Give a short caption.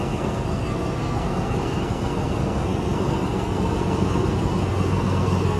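Diesel-electric locomotive idling at the head of a standing passenger train.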